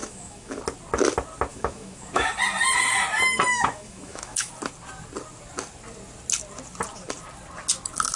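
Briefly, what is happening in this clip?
Crunching bites of crispy fried pork strips, a scatter of sharp crackles throughout.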